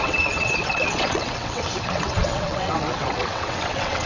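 Pond water trickling while trout splash at the surface, taking thrown fish feed, with a few small splashes and faint voices in the background.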